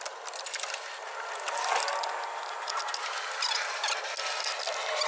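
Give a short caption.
Spark plug wires being handled and routed by hand: scattered small clicks and rustles, with a couple of short rubbery squeaks.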